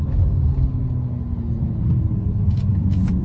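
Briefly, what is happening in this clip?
Inside the cabin of a BMW X3 xDrive30d (G01) on the move: a steady low rumble from its 3.0-litre inline-six diesel and the tyres.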